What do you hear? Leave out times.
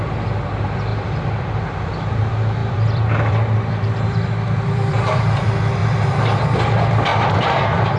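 Hitachi excavator's diesel engine running steadily while its demolition grab crunches and crashes through the house's timber, roof and walls.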